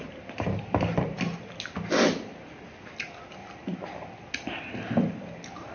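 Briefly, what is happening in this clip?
Close-up eating sounds of someone eating rice and curry by hand: chewing with many short, irregular wet smacks and clicks.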